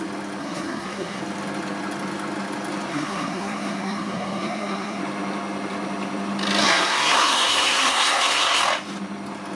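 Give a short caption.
Drill press running with a steady hum while a large Forstner bit bores holes through plywood.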